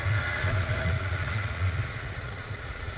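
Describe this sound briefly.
Rotax Max Junior 125 cc two-stroke kart engine heard from the driver's seat at racing speed, its pitch rising and falling again and again as it accelerates out of corners and backs off into them.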